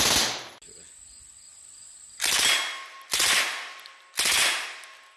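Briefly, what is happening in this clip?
Suppressed 9mm MAC-10 (Ingram M10) submachine gun firing full-auto.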